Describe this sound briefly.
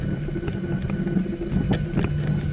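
Cabin noise inside a Boeing 737-700 taxiing: the engines' steady drone with a few constant humming tones.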